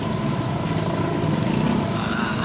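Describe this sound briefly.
Street traffic noise: a steady low rumble of passing vehicles.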